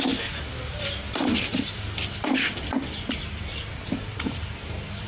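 Butcher's heavy curved knife chopping goat leg meat and bone on a wooden log block: about ten sharp chops at an uneven pace, the hardest ones in the first three seconds.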